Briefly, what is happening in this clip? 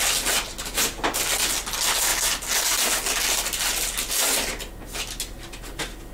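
Hands opening a small cardboard trading-card box and tearing open the wrapped card pack inside.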